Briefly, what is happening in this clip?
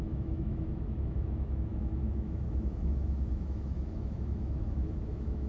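Steady road and engine drone inside a car cabin cruising at expressway speed: a deep low rumble with a faint steady hum above it.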